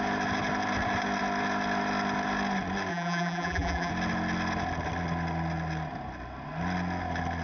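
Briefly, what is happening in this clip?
An engine running steadily.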